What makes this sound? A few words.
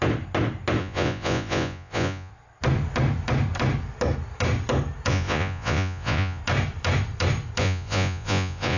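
hammer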